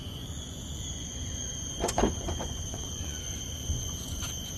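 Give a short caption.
Raised Volvo XC90 bonnet being pushed and handled on its new gas struts, giving a few soft knocks.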